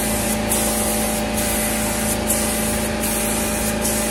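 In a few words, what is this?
spray gun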